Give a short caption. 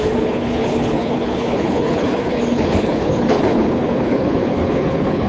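Metro train running, heard from inside the carriage: a steady rumble and rush of wheels and running gear.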